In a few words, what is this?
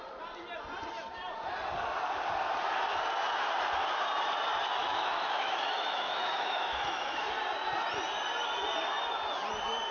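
crowd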